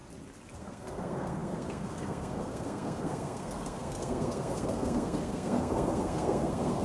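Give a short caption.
Thunderstorm: heavy rain pattering with a deep rolling rumble of thunder.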